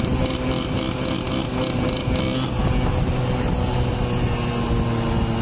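Small motorcycle engine running as it is ridden, with wind rushing over the microphone; the engine note sinks a little about three and a half seconds in as the throttle eases.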